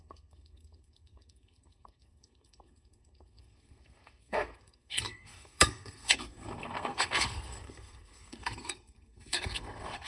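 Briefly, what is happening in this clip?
Chicken in yogurt gravy simmering in an open pressure cooker, with faint small crackles.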